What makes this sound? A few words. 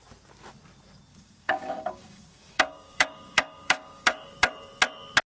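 hammer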